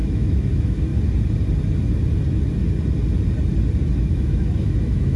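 Steady low rumble of engine and airflow noise inside the cabin of a turbofan airliner on its landing approach.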